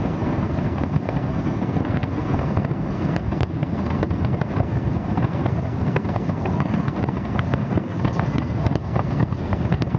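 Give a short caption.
Aerial fireworks shells bursting in a continuous barrage: a constant low rumble of explosions cut through by many sharp cracks.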